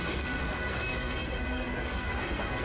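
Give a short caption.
Union Pacific manifest freight train's cars rolling past: a steady rumble and clatter of wheels on rail, with several steady high tones over it.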